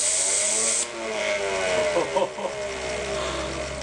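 Compressed air hissing through a radio-controlled electrovalve into a 3D-printed Tesla turbine, the turbine whining up and down in pitch as the throttle is worked. The air hiss cuts off about a second in and starts again at the very end.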